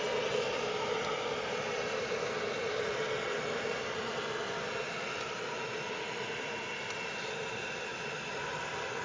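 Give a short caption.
Pet hair dryer blowing steadily at close range: a constant rush of air with a steady hum.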